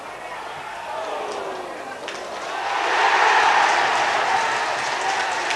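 Football stadium crowd: a low murmur at first, then cheering swells up about three seconds in and stays loud as a goal is scored.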